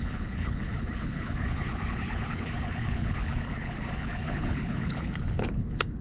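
An engine running steadily, a low rumble under a wavering hum. A few sharp clicks come near the end.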